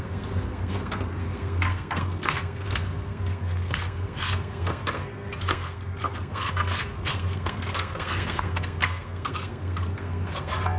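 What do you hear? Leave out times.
Steady low machine hum, with a busy run of scrapes, knocks and clatter from a scraper and cloth working over a stainless steel counter and a baking tray.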